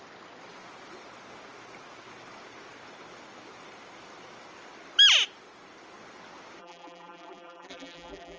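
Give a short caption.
A single short, high call that falls steeply in pitch, an elk call, heard over a steady background hiss.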